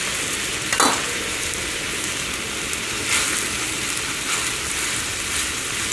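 Spiced water boiling with a steady hiss in a stainless steel pan while rice flour is stirred into it with a silicone spatula. Two sharp knocks come near the start, about a second apart.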